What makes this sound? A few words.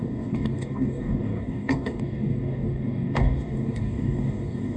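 ladle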